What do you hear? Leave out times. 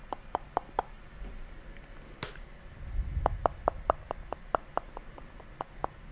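Close-miked wet mouth sounds.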